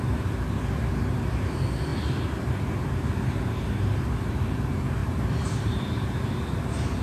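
Steady low background rumble with a faint hum under it, and a few faint high chirps.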